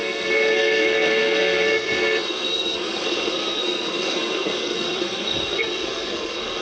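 Static hiss from a Wards Airline 8-band AM/FM/CB radio's speaker as a knob on its front is turned. A steady whistling tone sounds for about two seconds near the start, and there is a short click about five and a half seconds in.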